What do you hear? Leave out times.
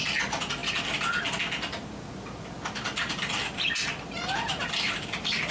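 Pet budgerigar warbling and chattering in scratchy, fast runs.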